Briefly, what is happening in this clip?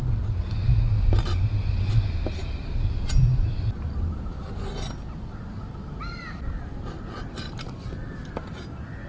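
A steel cleaver scraping and knocking on a wooden board as chopped vegetables are pushed off into a clay pot, with a low rumble underneath.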